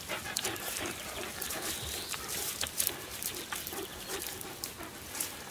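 Irish wolfhounds sniffing and snuffling at the ground, with a steady run of small rustles and crackles from dry grass and paws.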